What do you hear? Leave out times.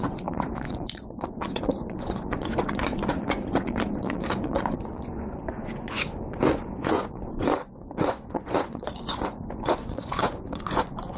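Crunching and chewing of a breaded, deep-fried cheese pork cutlet.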